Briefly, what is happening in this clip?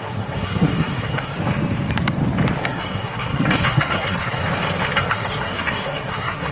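Hyundai 210LC-9 crawler excavator travelling on its steel tracks: the diesel engine runs steadily under an irregular clatter of track links, with scattered clanks and a few brief squeaks.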